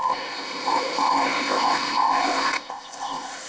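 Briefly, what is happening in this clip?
A run of short croaking animal calls, with a few sharp snaps or clicks and a steady high buzz behind them.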